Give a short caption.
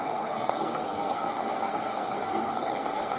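Steady background hum with hiss, unchanging throughout and with no distinct events.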